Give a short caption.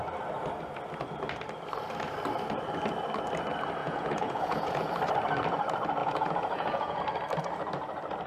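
O gauge model diesel locomotives running on the layout, their DCC sound decoders playing diesel engine sound over the whirr of the motors and the rattle of wheels on track.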